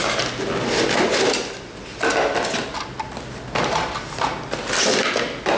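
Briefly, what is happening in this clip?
Clear plastic packaging bag crinkling and crackling in an irregular run as it is handled and opened.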